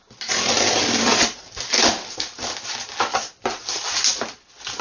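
Rustling of packaging as items are dug out of a parcel, followed by a series of sharp clicks and knocks of objects being handled.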